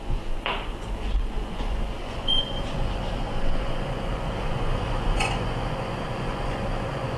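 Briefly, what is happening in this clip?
A glass baking dish carried in oven gloves and set onto a metal oven rack: a few knocks and clinks of glass over a low handling rumble.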